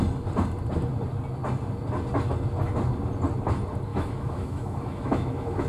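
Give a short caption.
Passenger train rolling slowly into a station, heard from inside the carriage: a steady rumble with irregular clacks and knocks as the wheels cross rail joints and points, and a faint wheel squeal.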